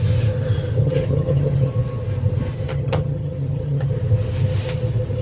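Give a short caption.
Banff Gondola cabin riding along its cable.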